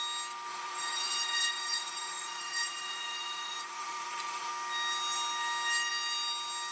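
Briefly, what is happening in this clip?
Table-mounted trim router running with a steady high whine while its bearing-guided bit cuts the edge of a small wooden part. The cutting noise rises and falls as the piece is fed around the bit.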